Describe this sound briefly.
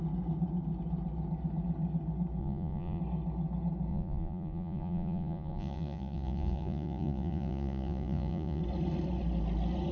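Big-block Chevy 496 stroker V8 in a 1969 Camaro, first running steadily at idle.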